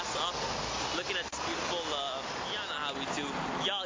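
Voices chattering and laughing, too indistinct to make out words, over a steady low rumble of city street traffic.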